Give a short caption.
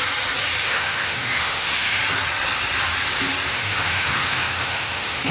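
Sliced onions sizzling as they fry in oil in a steel kadai while a spatula stirs them, the base for a chicken curry.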